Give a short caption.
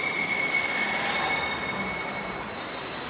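Tram wheels squealing on the rails: high, steady screeches that break off and come back over the rumble of a passing tram.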